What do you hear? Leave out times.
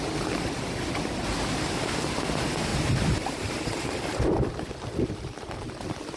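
Rain and running floodwater in a flooded street, with vehicles passing through the water.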